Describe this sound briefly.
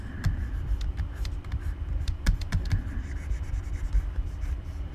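Stylus tapping and scratching on a drawing tablet while inking: irregular light clicks mixed with short scratchy pen strokes.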